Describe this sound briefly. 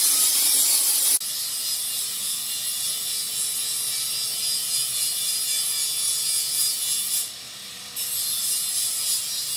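Electric angle grinder running against a metal fender, stripping paint and rust, with a steady motor whine under the scraping grind.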